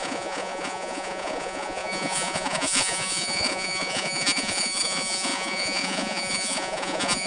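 A BR blue Class 26 diesel locomotive, coupled to a second diesel, runs slowly with its engine going steadily. From about two seconds in, its wheels squeal on and off as they grind round the curve and pointwork.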